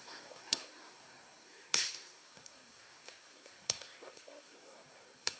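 Three sharp hits of hands and forearms on a volleyball during a rally, a second or two apart, the second the loudest. Faint voices of players sound underneath.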